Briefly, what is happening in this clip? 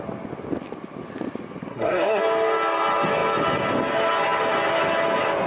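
Diesel locomotive's multi-chime air horn sounding for a grade crossing.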